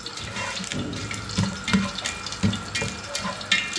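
Sliced onions sizzling and crackling in hot oil in a pot, stirred with a spatula, at the start of browning.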